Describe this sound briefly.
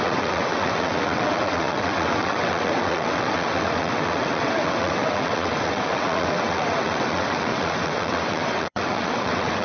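Indoor water park hall ambience.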